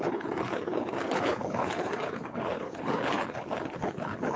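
Running noise of a moving LHB passenger train: steady rumble of wheels on the rails with constant irregular clattering and rattling.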